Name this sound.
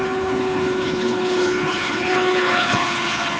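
model airplane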